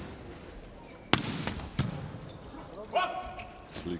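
A volleyball being struck hard during a rally: a sharp smack about a second in, a lighter one just after, and another at about two seconds.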